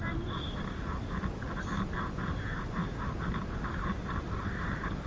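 Wind buffeting the microphone and tyre rumble from a bicycle ridden fast on a tarmac path, with a fast, irregular clicking rattle over it.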